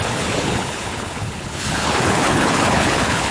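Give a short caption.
Small waves breaking and washing up a sandy beach.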